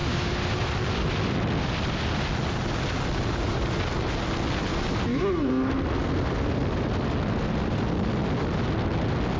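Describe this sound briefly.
BMW S1000R inline-four engine running at freeway speed, buried under heavy wind rush on the microphone.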